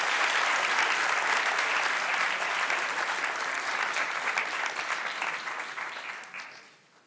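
Audience applauding in a hall: dense clapping that thins out and stops about six and a half seconds in.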